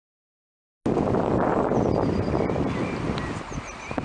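Wind buffeting the camera microphone, starting suddenly after a second of silence and easing slightly later, with a few faint high chirps above it.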